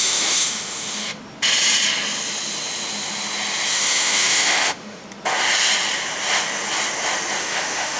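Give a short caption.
An airbrush spraying dark green paint, hissing in stretches with several short breaks as the trigger is let go and pressed again.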